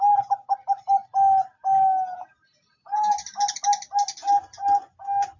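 Bangkok-type zebra dove (perkutut) cooing in two phrases, each a run of short, quick notes ending in one long, slightly falling note.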